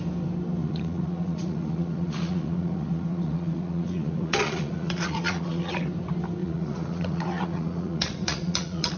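A metal spoon clinking against a steel cooking pan as spices are added, a few sharp clinks about halfway and a quick run of them near the end, over a steady low hum.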